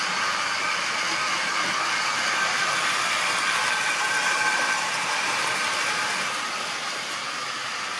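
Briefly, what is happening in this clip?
Model train running on the layout: the small electric motor of a model locomotive whines steadily with several high tones.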